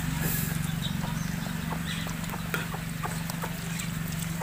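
Puppies eating cooked rice from a steel plate: many faint, irregular clicks of chewing and lapping over a low steady hum.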